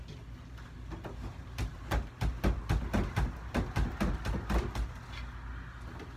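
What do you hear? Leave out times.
Wooden dresser drawers being worked.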